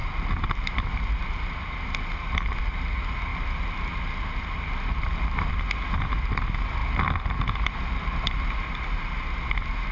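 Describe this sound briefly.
A truck driving along a road: a steady, loud rumble of engine, tyres and rushing air, with many short knocks and rattles from bumps along the way.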